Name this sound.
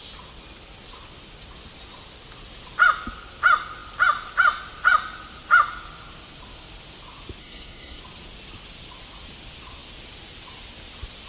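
crow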